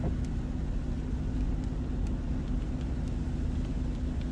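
Steady low rumble of a car driving on a wet road, heard from inside the cabin, with a constant engine hum and a few faint ticks.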